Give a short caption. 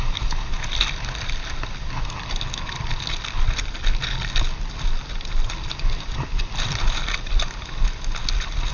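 Rustling and crackling of a plastic bag and a mesh net bag being handled by gloved hands, with many small clicks, over a steady low rumble on the microphone.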